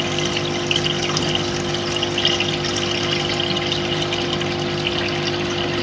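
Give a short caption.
Aquarium pump humming steadily, with a continuous bubbling of air rising through the tank water.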